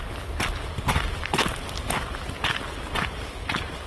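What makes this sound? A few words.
footsteps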